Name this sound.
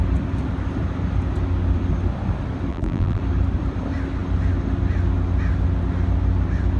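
train engine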